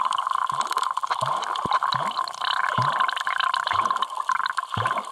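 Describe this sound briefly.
Water bubbling and gurgling close to a microphone held underwater.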